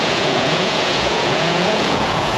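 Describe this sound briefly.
Liquid-methane rocket engine firing on a test stand, a steady dense rushing noise.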